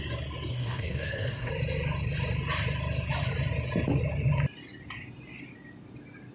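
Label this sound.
store ambience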